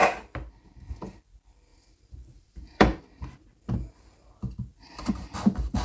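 Chef's knife cutting through raw acorn squash and knocking on a bamboo cutting board: scattered knocks, a short pause, then a quicker run of cuts near the end.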